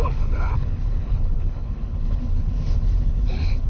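Steady low rumble of a car driving slowly along a gravel road, heard from inside the cabin.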